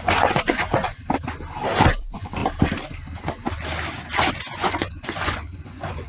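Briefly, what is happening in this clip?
Cardboard Panini Select baseball hobby box being torn open and its foil-wrapped packs slid out and set down, a run of papery tearing, rustling and scraping.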